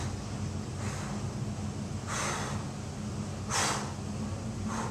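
A man breathing hard with effort: four or five short, forceful breaths and gasps, about one every second or so, as he strains under 65 lb of weight plates held overhead. A steady low hum runs underneath.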